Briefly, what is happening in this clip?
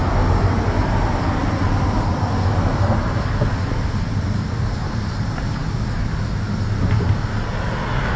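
Road traffic: a few vehicles passing one after another, each a rush of engine and tyre noise that swells and fades, over a steady low rumble.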